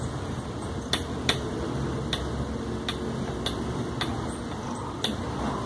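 Rotary program-selector knob on a washing machine control board being turned step by step. It gives a series of light, separate clicks, about seven of them.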